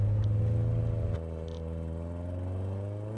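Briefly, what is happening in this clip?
Nissan 240SX engine revving hard as the car accelerates through snow, its pitch rising and falling with the throttle.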